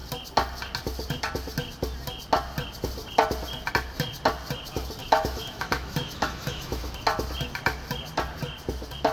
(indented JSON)
{
  "title": "Wholesale District, Indianapolis, IN, USA - Indy Street Percussionist",
  "date": "2015-04-29 21:33:00",
  "description": "Binaural recording of street performer playing percussion in downtown Indianapolis. April 29, 2015\nSony PCM-M10, MM BSM-8, Audacity (normalized and fades)",
  "latitude": "39.77",
  "longitude": "-86.16",
  "altitude": "236",
  "timezone": "America/Indiana/Indianapolis"
}